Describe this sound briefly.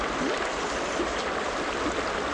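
Steady rushing babble of a shallow, stony stream running over riffles.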